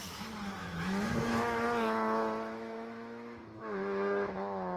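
Rally car engine revving hard as it drives along the stage. The engine note peaks about two seconds in, dips briefly after three seconds, then pulls hard again.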